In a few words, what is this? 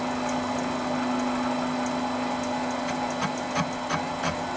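metal lathe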